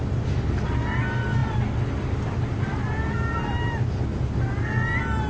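Gull calling: three drawn-out, slightly arched calls about two seconds apart, over a steady low rumble.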